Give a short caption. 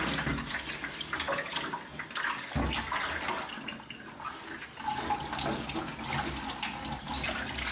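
Tap water running and splashing onto a clear plastic refrigerator drawer and into a stainless steel sink as the drawer is rinsed by hand, with uneven splashes and bumps as it is turned under the stream.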